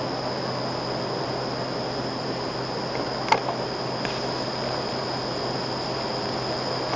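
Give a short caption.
Crickets trilling steadily in one high, unbroken tone over an even hiss.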